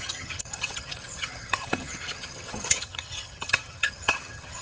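Spoons and forks clicking and clinking against plates at irregular moments as several people eat.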